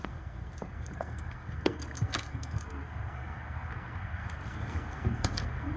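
Light metallic jingling and clicking, a cluster of quick clinks about two seconds in and a few more near the end, over a faint steady hiss.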